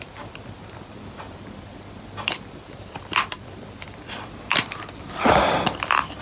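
Side-action correction tape roller pressed and drawn across a card: several faint, sharp plastic clicks at irregular intervals and a short scraping rub near the end.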